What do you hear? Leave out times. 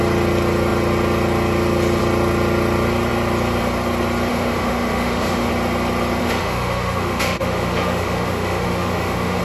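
Portable gasoline generator's engine running steadily under a 3000-watt load of two space heaters.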